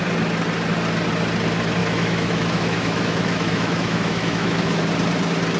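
A vehicle engine idling: a steady, unchanging low hum.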